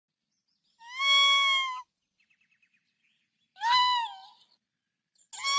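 Raccoon giving high, mewing calls: three of about a second each, roughly two seconds apart, steady in pitch with a slight rise and fall. A faint, quick chatter of clicks comes between the first two.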